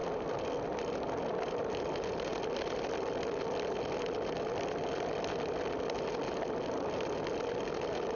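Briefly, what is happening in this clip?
Steady rush of wind over a bicycle-mounted camera's microphone, with tyre and road noise, during a fast downhill descent.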